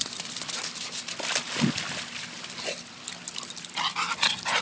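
Pit bull panting, with a quick run of short breaths about four seconds in.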